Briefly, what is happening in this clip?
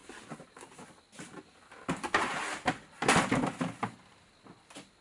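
Cardboard toy box and its packaging being unpacked by hand.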